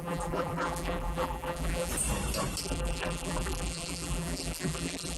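A dog panting faintly, with soft scattered clicks.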